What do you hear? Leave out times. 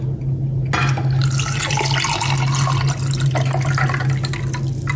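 Tamarind ginger juice poured into a glass.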